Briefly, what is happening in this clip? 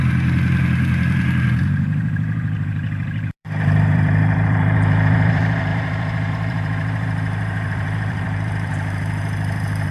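Massey Harris Pony tractor's small four-cylinder engine running steadily at a constant pace while pulling cultivator shanks through the soil.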